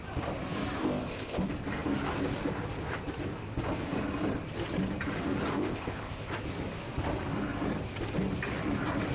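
LH 200 automatic screen printing machine for glass bottles running: steady loud mechanical noise with irregular clicks and knocks from its moving parts.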